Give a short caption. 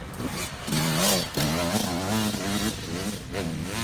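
Husqvarna enduro motorcycle engine revving up and down over and over as the rider works the throttle on a dirt trail.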